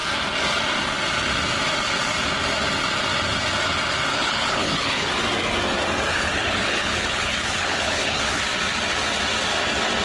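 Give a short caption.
Brazing torch flame hissing steadily while a copper refrigerant line is brazed with a rod.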